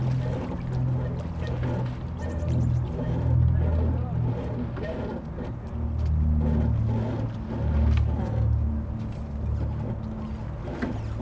Císařská louka, Pier
I was standing on old wooden pier at Císařská louka. A pier was rocking a bit nervously caused by the small waves. There is a surprise at the middle of the recording...